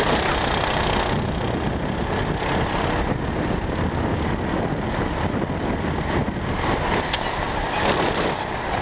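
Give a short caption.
Onboard sound of a Sodi racing kart at speed: the engine running hard under wind and rushing noise on the microphone.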